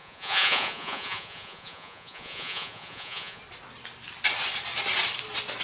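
A metal shovel scraping and scooping hot coals and ash on the ground, in rough noisy scrapes. The longest and loudest scrape starts about four seconds in.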